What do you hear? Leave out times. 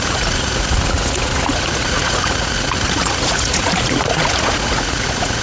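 River water lapping and dripping around a kayak.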